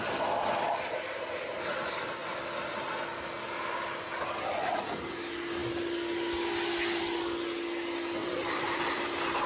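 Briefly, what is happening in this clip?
Shop-Vac 4-gallon wet/dry vacuum running in blower mode, blowing water off a freshly washed engine bay.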